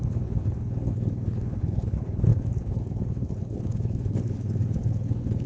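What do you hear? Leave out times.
A vehicle engine running steadily with an even low hum.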